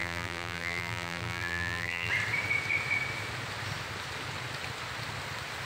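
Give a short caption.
Steady outdoor hiss with an animal's high chirping calls.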